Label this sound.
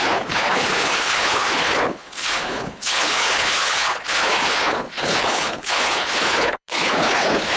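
distorted audio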